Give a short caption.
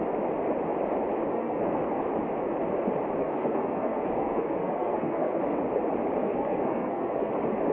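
Shallow river running fast over a stony bed and breaking around a tree trunk: a steady rush of water.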